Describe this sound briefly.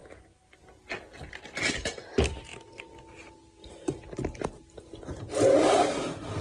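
Close handling noise of the recording phone being positioned.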